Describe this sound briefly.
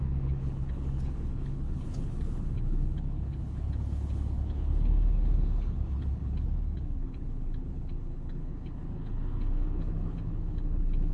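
Bus engine and tyre noise heard from the front of a moving bus.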